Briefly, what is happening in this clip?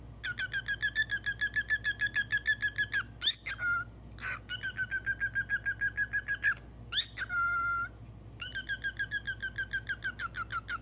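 Cockatiel whistling.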